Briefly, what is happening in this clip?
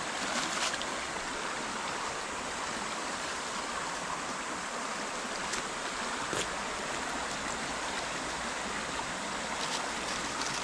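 Creek water running, a steady even rush, with a few brief sharp clicks here and there.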